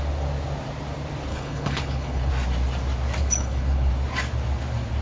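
A dog nudging a plastic play ball against the metal frame of a folding lounge chair, making a few light knocks and clicks over a steady low rumble.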